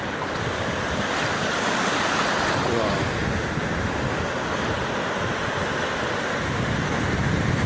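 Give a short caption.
Ocean surf breaking and washing through the shallows in a steady rush of noise, with wind buffeting the microphone.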